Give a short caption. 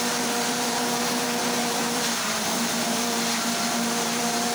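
M1800 forage chopper driven by a small petrol engine, running steadily at speed while corn and cassava stalks are fed through and chopped. Its hum dips briefly now and then as the stalks load the blades.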